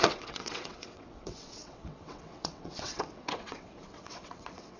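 Clear plastic bag around a jersey crinkling as hands handle it, with a sharp crackle about two-thirds of half a second in and then fainter scattered crackles and ticks as a paper card is pulled out beside it.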